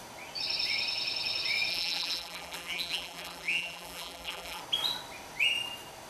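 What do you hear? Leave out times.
Caged mule, a canary–finch hybrid, singing: many short rising chirps and twitters.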